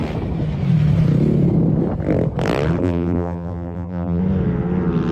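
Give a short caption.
Rally motorcycle engine running hard as it climbs a sand dune.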